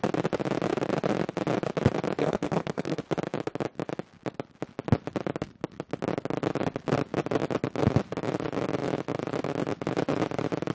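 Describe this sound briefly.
Fireworks display: a dense, continuous barrage of shots, bursts and crackling in quick succession.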